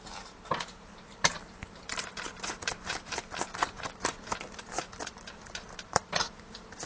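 A tarot deck shuffled by hand: a quick, irregular run of light card clicks and taps that gets busier from about one and a half seconds in, with a card laid down on the table.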